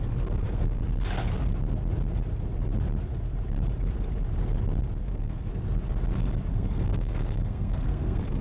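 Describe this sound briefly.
A vehicle driving on a dirt road, heard from inside the cabin.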